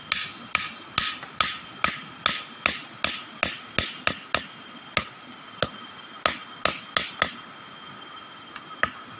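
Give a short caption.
A sharpened wooden stake being hammered into soft ground.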